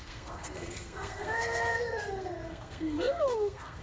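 Goat bleating: one long call that sags slightly in pitch, then a shorter, louder call that swoops up and back down.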